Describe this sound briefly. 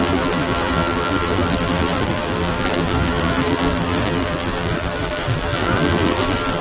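Jeep engine running at low speed as it crawls over a dirt and rock trail, a steady low drone with a faint high whine over it.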